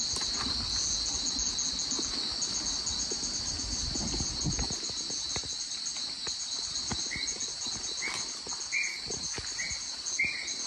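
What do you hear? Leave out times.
Forest chorus of crickets and other insects.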